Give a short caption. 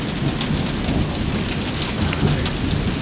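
Steady rain falling during a thunderstorm, with thunder rumbling low underneath.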